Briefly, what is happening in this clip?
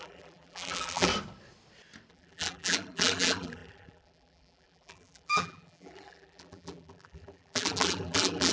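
Solar panels and ground-mount hardware being handled and fastened: a series of irregular knocks and clanks, some with a short metallic ring, separated by brief pauses.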